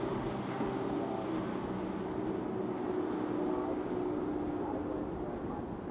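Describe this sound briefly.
Motorboats running at speed past the shore.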